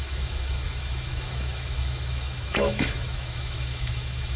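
A shot from a Sanlida Royal X8 hunting longbow about three-quarters of the way through: the Flemish-twist string snaps forward with a brief low thrum, and about a quarter second later comes a second, lighter sharp hit, the arrow striking the target. A steady low hum runs underneath.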